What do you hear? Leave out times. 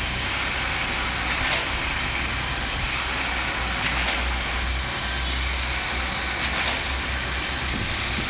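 Concrete pump running steadily while pumping concrete through its delivery hose.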